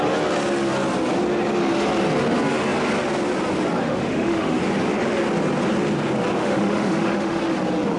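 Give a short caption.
A pack of 410 sprint cars' V8 engines racing on a dirt oval, their pitch rising and falling as they accelerate and lift through the laps.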